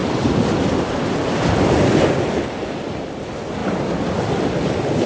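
Wind buffeting the microphone: a rushing noise that swells and eases in gusts, easing most about two and a half seconds in.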